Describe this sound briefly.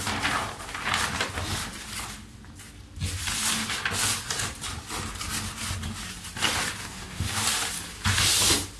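Sheets of paper and card pattern pieces rustling and crinkling as they are handled, laid out and smoothed on a tabletop, in irregular bursts.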